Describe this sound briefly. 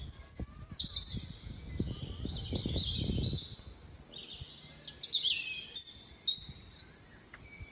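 Small clay bird whistle blown in repeated spells of quick, high warbling chirps, with short pauses between spells.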